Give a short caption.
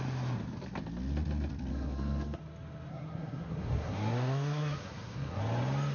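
Jeep Cherokee XJ off-road trucks' engines revving hard in repeated bursts, pitch rising and falling as the wheels spin and claw through dirt and mud.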